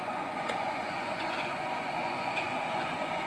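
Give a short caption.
Sliced potatoes deep-frying in a wok of hot oil: a steady sizzle and bubbling, with a few faint clicks.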